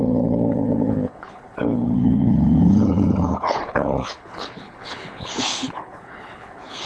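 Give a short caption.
Dog making two long, low growling grumbles.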